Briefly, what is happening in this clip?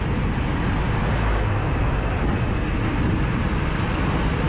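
Steady road traffic noise heard while driving through town: vehicle engines and tyres on the road, with no break or sudden event.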